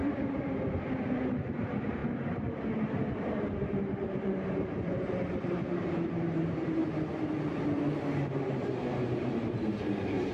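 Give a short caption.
Moscow Metro train running through a station: wheel-on-rail rumble with the whine of its electric traction motors falling slowly in pitch as the train slows.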